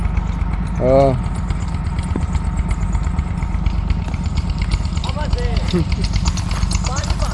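A steady low rumble runs throughout. Over it, a single distant shout comes about a second in, and faint far-off voices follow later.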